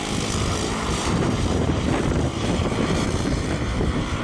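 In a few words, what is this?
ATV engine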